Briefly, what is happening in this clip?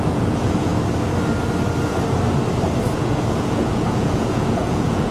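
Electric commuter train running at steady speed, heard from inside the front cab: an even low rumble of wheels on rail and running gear.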